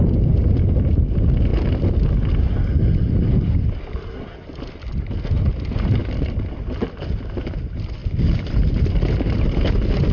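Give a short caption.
Wind rushing over an action camera's microphone on a downhill mountain bike at speed, mixed with tyre roll and the rattle and sharp knocks of the bike over rough dirt and rocky trail.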